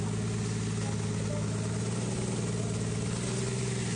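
Fishing boat's engine running steadily: a low, even drone with no change in speed.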